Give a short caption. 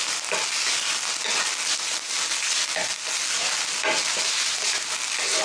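Ground beef sizzling in a nonstick frying pan while being stirred with a wooden spatula: a steady hiss of frying with scattered scrapes and taps of the spatula against the pan.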